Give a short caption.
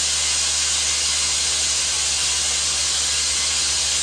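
Air-powered (pneumatic) explosion-proof Spillmaster 200 vacuum running continuously, its hose sucking up barley grass powder, with a loud, even hiss and a steady low hum underneath.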